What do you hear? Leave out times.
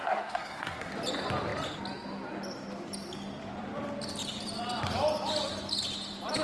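Live game sound of youth basketball on a hardwood court in an echoing gym: a ball bouncing in repeated sharp thuds, with players' and onlookers' voices.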